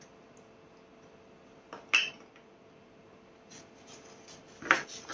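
Light handling noises of small balsa parts and tools on a work surface: a sharp click about two seconds in, a few soft ticks, then a short burst of clicks and rubbing about five seconds in, over a faint steady hum.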